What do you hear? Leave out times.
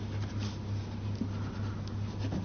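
Coloured pencil scratching lightly on cardstock in short shading strokes, over a steady low hum.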